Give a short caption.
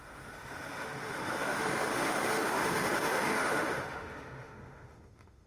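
Ground fountain firework hissing as it sprays a column of sparks.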